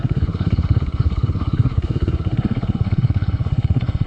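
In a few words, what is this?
dirt bike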